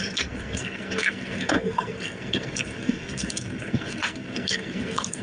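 Close-up eating of crispy fried chicken: faint, scattered small crackles and clicks from chewing and handling the coated chicken.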